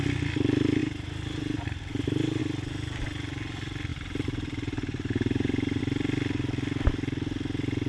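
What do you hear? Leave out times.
Honda TRX250EX quad's single-cylinder four-stroke engine idling steadily.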